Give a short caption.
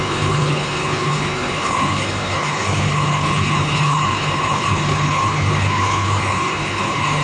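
The three spindle motors of a semi-automatic glass edging and beveling machine run steadily with their diamond wheels.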